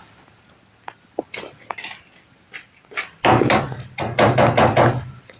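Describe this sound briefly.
Two kittens play-fighting on a stone floor: scattered light knocks and scuffles.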